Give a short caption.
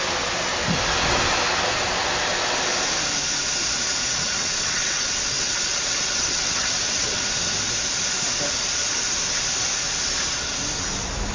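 Steam locomotive letting off steam in a loud, steady hiss.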